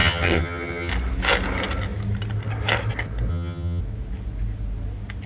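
Small metal finds, an old religious medal among them, clicking and clinking as they are handled and picked up by hand. A few light, sharp taps come mostly in the first three seconds.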